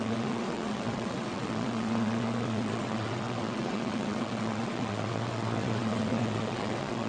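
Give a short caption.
Steady hum and air-conditioning drone of a subway train standing at the platform, an R160 idling with its doors open, in an underground station.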